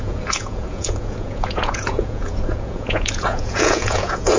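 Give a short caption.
Close-miked chewing and crunching of a lettuce-wrapped bite, made up of many short crisp crunches.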